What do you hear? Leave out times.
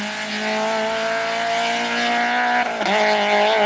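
Hillclimb race car's engine under hard acceleration, its revs climbing and dropping again and again as it shifts through the gears and lifts for the bends.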